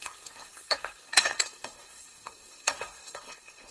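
Wooden spoon stirring chunky potato-and-tuna braise in a pan of bubbling gochujang sauce: a few irregular scrapes and knocks against the pan, the loudest about one and a half seconds in, over a faint sizzle.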